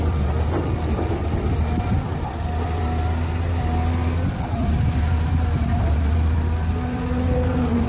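Caterpillar hydraulic excavator's diesel engine and hydraulics running under load, the engine note shifting as it digs and swings, with dirt thudding and rattling into a steel dump-truck bed.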